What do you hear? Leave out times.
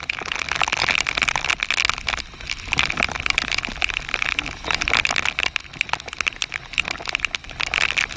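Torrential thunderstorm rain pelting the river surface and a kayak's deck.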